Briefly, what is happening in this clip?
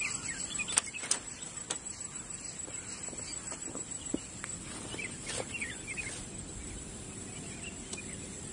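Open-air ambience of birds calling here and there, with a few sharp clicks from tent poles being handled and fitted.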